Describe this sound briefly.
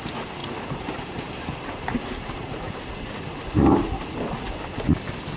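Feeder calves' hooves shuffling and stepping in a pen, with a few thumps.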